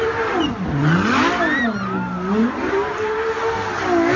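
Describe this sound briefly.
Supercar engine revving hard, its pitch rising and falling again and again, while the tyres squeal through a smoky burnout.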